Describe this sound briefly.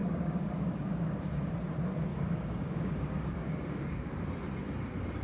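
Regional passenger train running across a viaduct, a steady rumble.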